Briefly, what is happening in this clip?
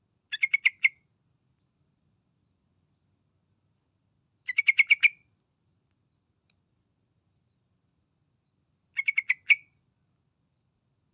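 Yellow-vented bulbul calling.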